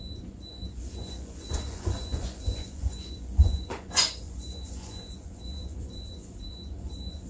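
Camera self-timer beeping steadily about twice a second, a countdown before the shutter fires. A couple of knocks come about halfway through.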